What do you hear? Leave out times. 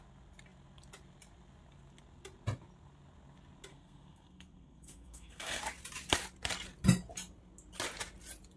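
A metal spoon knocking and scraping against a steel cooking pot.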